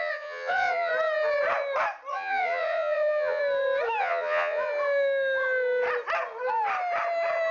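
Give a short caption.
Dog howling.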